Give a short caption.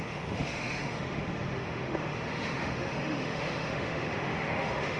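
Steady hum of road traffic, a continuous wash of passing cars.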